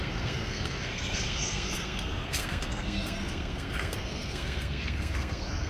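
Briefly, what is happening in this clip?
Outdoor ambience.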